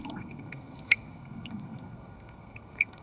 Court-St.-Étienne, Belgique - The river Thyle
The river Thyle, a small quiet place into the forest.
Court-St.-Étienne, Belgium, 17 February 2016, 10:00